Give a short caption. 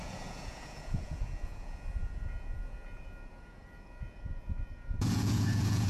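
A train rumbling as it recedes.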